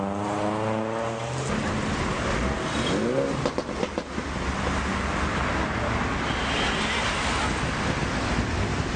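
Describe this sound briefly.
Classic cars driving slowly past with engines running in traffic.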